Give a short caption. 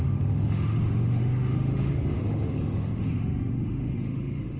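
Motorcycle engines running as a small group rides off through an intersection and along the road.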